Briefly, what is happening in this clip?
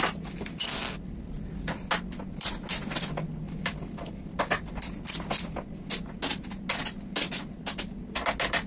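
Quick irregular runs of sharp metallic clicks from a wrench tightening the triple clamp bolts and fork cap on a Honda XR250 Tornado's front fork.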